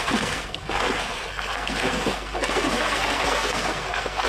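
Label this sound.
fish splashing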